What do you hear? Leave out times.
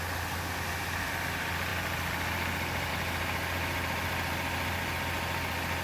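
Farm machinery running with a steady, loud low drone and a constant hum over it.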